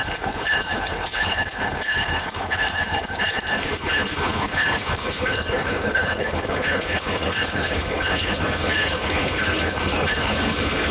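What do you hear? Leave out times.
Diesel freight locomotives approaching slowly, their engine rumble growing steadily louder.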